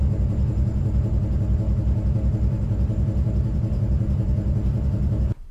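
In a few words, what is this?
fluid pump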